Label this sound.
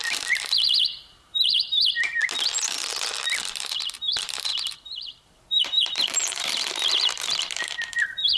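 pebbles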